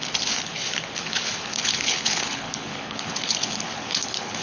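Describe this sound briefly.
Bubble wrap and plastic wrapping crinkling and rustling under hands.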